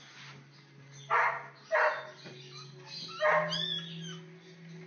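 Newborn border collie–whippet cross puppy crying: three short, loud yelps, the third followed by a few thin high squeaks.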